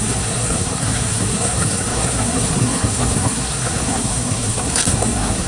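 Water at a rolling boil in a stainless-steel pot of anchovy broth: a low, steady bubbling with small scattered pops. A short sharp splash about four and a half seconds in, as green chili peppers are dropped in.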